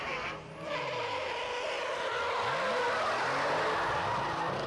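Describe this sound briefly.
Drift car sliding under power: its engine revving up and down in rising and falling sweeps while the rear tyres screech.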